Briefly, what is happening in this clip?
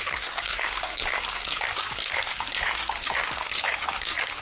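Cocktail shaker being shaken hard.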